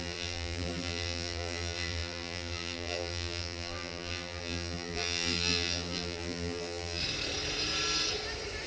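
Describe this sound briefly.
A long freight train of open wagons rolling past, wheels clattering on the rails.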